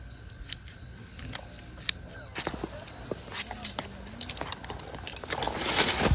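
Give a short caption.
Eating sounds at a table: light clicks of tongs and chopsticks on a plate, chewing, and several short crinkling bursts as the foil-paper lid of an instant cup noodle is peeled and folded back.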